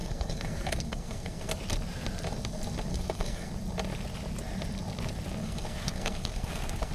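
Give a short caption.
Mountain bike ridden over a dirt singletrack trail: a steady low rumble of the tyres rolling, with frequent sharp clicks and rattles from the bike over bumps in the trail.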